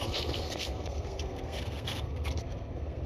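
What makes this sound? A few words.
leaves rustling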